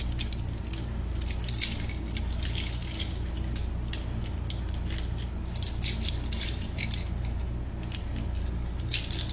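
Metal handcuffs handled close to the microphone: the cuffs and chain links clinking in an irregular string of small sharp clicks.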